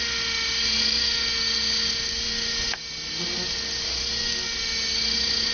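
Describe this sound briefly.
Radio-controlled model helicopter running with a steady high whine from its motor and rotor.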